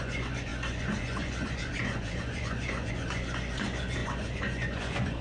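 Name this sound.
spoon stirring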